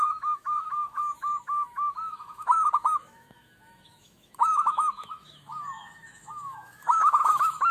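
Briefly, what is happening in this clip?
Zebra dove (perkutut) cooing.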